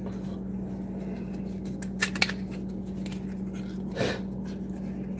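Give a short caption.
Scattered metal clicks and clinks from a multi-tool being handled.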